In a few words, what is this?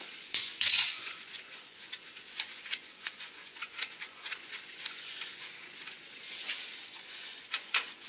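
air ratchet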